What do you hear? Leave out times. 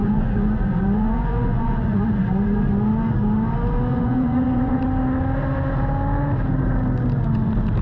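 Dirt-track race car's engine heard from inside the cockpit at racing speed.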